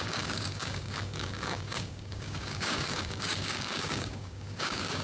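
Thin clear plastic packaging bag of a squishy toy crinkling as it is handled, in irregular bursts of crackle with a short lull about four and a half seconds in.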